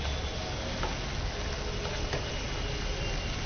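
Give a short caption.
Boiled peas sizzling in a little oil and their leftover cooking water in a nonstick pan, stirred with a wooden spatula that scrapes and now and then taps the pan. The water is still being cooked off.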